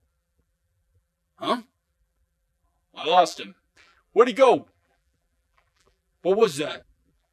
Speech > Solo speech
Henchman #2 Voice Lines
enemy, fighting, combat, goon, punch, gasp, thug, Henchman